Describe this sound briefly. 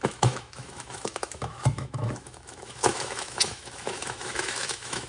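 Packaging being unwrapped by hand.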